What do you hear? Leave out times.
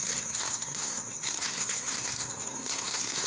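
Greaseproof paper crinkling and rustling as it is folded and rolled by hand around a filled shawarma wrap, with two short pauses in the handling. A steady high whine sits underneath.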